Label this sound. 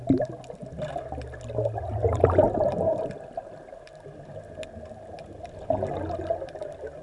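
air bubbles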